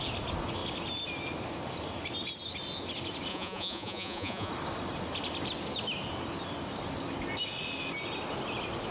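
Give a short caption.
Birds calling in open grassland: many short chirps and whistled phrases over a steady noisy background.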